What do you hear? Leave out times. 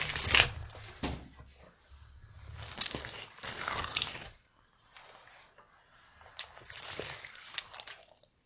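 A bicycle tyre crushing soft and crunchy things in a series of separate bursts: slime squashing under the tread.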